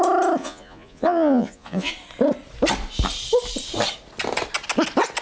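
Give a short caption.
Small dog vocalising.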